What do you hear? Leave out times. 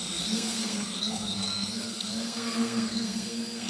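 Small electric 3D aerobatic RC plane's propeller and motor buzzing, swelling and fading as the throttle is worked.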